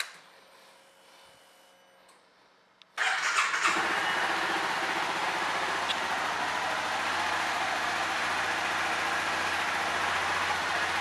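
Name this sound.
motorcycle engine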